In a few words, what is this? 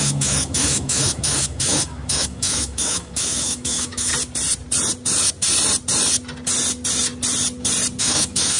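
spray gun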